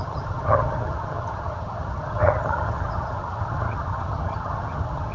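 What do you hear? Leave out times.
Steady low outdoor rumble with a few short, distant animal calls and faint high chirps of small birds.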